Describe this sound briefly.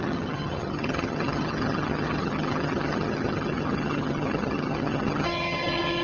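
A small vehicle running steadily.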